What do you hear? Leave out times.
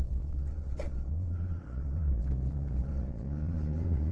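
Toyota Prado's 1KD-FTV four-cylinder turbo-diesel and road noise heard inside the cabin while driving.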